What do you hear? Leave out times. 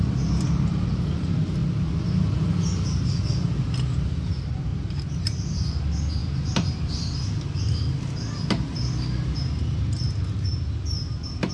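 Hand tap being turned in a stripped clutch-cover bolt hole on a Vespa two-stroke engine to re-cut the thread: scattered light metal clicks.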